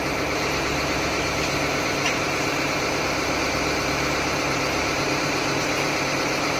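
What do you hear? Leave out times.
Doosan DX140AF excavator's diesel engine idling steadily.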